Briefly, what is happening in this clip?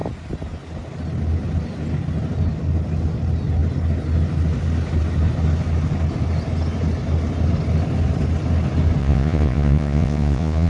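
Harvester engine running steadily with a low drone, growing steadily louder.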